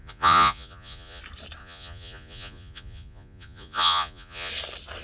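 A person chewing and biting grilled meat with wet mouth clicks throughout. Two short, loud, breathy mouth noises come about half a second and three and a half seconds in, the second followed by a softer breathy exhale.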